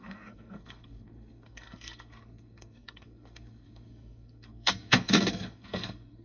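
Plastic toys clicking and rattling as a Moluccan cockatoo rummages through them with its beak, then a loud clatter of several hard knocks about four and a half seconds in.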